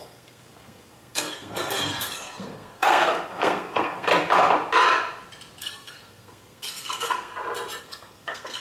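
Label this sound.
tool handling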